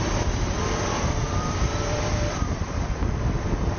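A 986 Porsche Boxster on the move: tyre and wind noise on a camera low beside the front wheel, with the flat-six engine note rising slowly in pitch over the first couple of seconds as the car accelerates.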